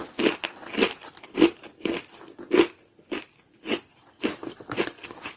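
A person chewing a mouthful of Catalina Crunch Cheddar Crunch Mix, crunchy cheese crackers and protein cereal pieces, with steady crisp crunches about twice a second.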